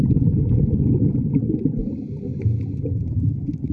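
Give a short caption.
Underwater water noise.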